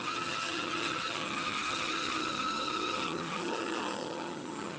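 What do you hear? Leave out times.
A car doing donuts: its engine is held at high revs, rising and falling, while the rear tyres squeal without a break as they spin and slide.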